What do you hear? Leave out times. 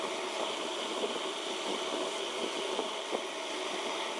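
A steady mechanical hum with several held tones and no deep bass, unchanging throughout, with a few faint clicks here and there.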